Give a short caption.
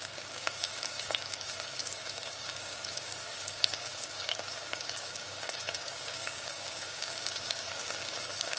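Sliced onions sizzling and crackling steadily in hot mustard oil in an aluminium pressure cooker.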